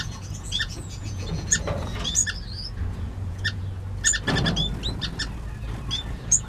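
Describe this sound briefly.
Aviary finches and waxbills calling with many short, high chirps throughout, with a few brief flurries of wing flapping.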